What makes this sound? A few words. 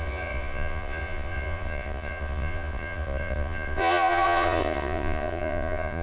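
train horn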